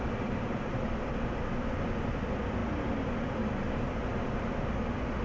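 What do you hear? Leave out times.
A car's engine idling steadily, a constant low hum with no change in pace.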